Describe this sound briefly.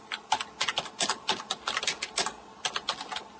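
Typing on a computer keyboard.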